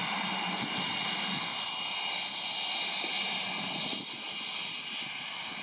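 Twin turbofan engines of a Cessna Citation CJ3 business jet at taxi power: a steady whine with high whistling tones over a rushing hiss, slowly fading as the jet taxis away.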